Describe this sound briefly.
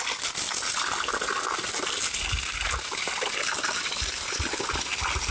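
Water discharged from a 1.5 hp Texmo water pump gushing from the outlet pipe and splashing onto the ground in a steady stream.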